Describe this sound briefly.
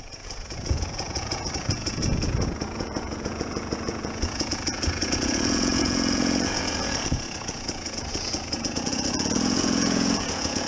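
Two-stroke engine of a Husqvarna TE250 enduro motorcycle being ridden off-road.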